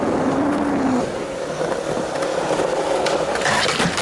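Skateboard wheels rolling on smooth concrete, a steady rolling noise, with a few sharp clacks of the board about three and a half seconds in.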